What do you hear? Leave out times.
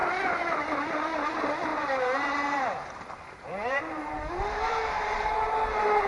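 RC power boat's motor whining as the boat runs across the water.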